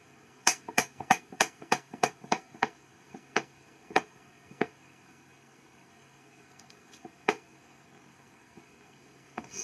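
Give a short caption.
A flock shaker being shaken and tapped over freshly glued model terrain.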